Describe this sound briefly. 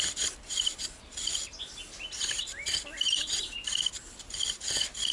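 Bow drill for friction fire-lighting: the wooden spindle rasping in the fireboard with each back-and-forth stroke of the bow, its string a tent guy-line cord.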